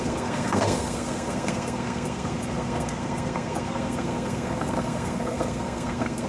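A pot of potatoes and vegetables boiling on the stove: a steady bubbling hiss over a low steady hum, with one sharp knock about half a second in.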